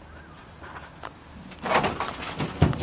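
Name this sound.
truck cab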